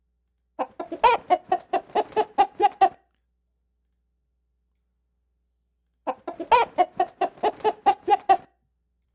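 Recording of a hen clucking, pitched down about six semitones with a pitch-shift effect. It plays twice: a quick run of about a dozen short clucks about half a second in, and the same run again a few seconds later, with dead silence between.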